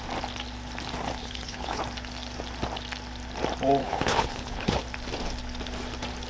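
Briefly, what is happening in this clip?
Thick steak searing in a hot cast-iron skillet on a wood stove.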